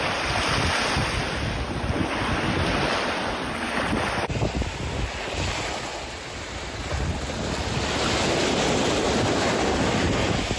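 Small waves washing onto a sandy beach, with wind buffeting the microphone. The surf swells louder about two-thirds of the way in and then eases.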